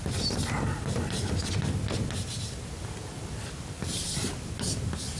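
Chalk writing on a blackboard: repeated sharp taps as the chalk strikes the board, with scratchy strokes about half a second in and again near the end.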